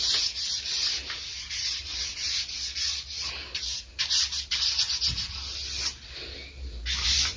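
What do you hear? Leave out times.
Flat paintbrush loaded with acrylic paint being stroked across a large sheet of cartridge paper: a run of separate scraping brush strokes of varying length.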